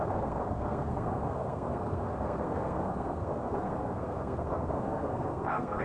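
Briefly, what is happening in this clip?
Ignition of a Saturn I rocket's eight booster engines.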